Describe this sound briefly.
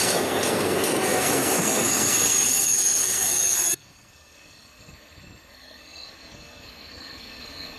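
Double-stack intermodal freight train passing close by: a steady rumble and rattle of container cars on the rails, with thin, high wheel squeal coming and going.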